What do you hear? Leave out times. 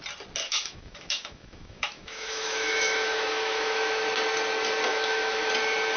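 Sheet-steel repair patch being handled against a car's inner wheel arch: scrapes, clicks and the snap of a locking welding clamp being set.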